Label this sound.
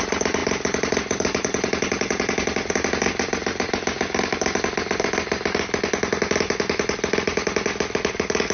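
model engine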